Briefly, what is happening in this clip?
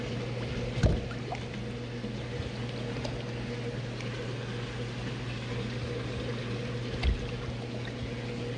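Water running steadily into an indoor pond, with a constant pump hum underneath.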